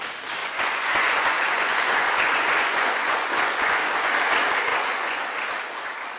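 Audience applauding at the end of a performance: a few first claps that swell into full applause within about a second, hold steady, then fade and cut off near the end.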